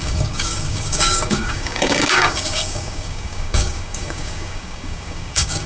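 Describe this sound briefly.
Light clicks and clinks of handling as a strand of tiny string lights is wound around a metal tier tray, the wire and bulbs tapping against the tray.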